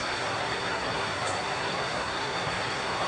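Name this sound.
songbird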